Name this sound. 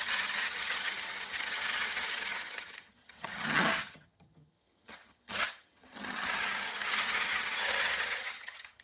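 pouring gravel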